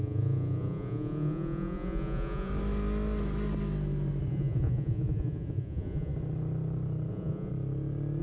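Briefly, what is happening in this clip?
Yamaha sport bike's engine running under the rider at low speed.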